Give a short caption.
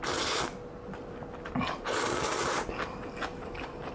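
A person eating noodle soup close to a clip-on microphone.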